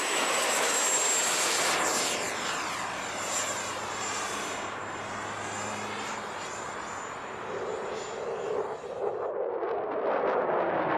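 E-flite F-18's 80 mm electric ducted fan flying past: a steady high-pitched whine over a rushing of air, loudest about half a second in and easing off afterwards. Near the end the whine stops and a different rushing sound with sharp crackles takes over.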